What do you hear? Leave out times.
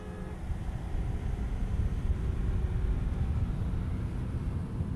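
Cabin noise inside a BMW F30 328i (2.0-litre twin-scroll turbo four-cylinder) under hard highway acceleration.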